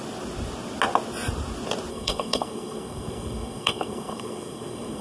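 Menu buttons on a FrSky Taranis radio transmitter clicking as its model settings are paged through: about six short, sharp clicks, some in quick pairs, over near silence.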